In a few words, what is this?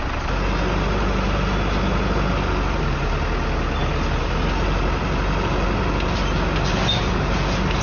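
telehandler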